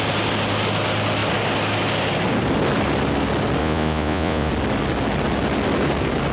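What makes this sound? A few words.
wind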